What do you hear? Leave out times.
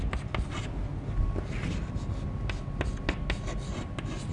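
Chalk writing on a chalkboard: faint scratching strokes broken by irregular sharp taps as symbols are written.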